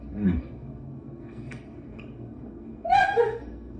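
A man's wordless vocal reactions while tasting food: a brief falling hum about half a second in, then a louder, higher-pitched exclamation about three seconds in.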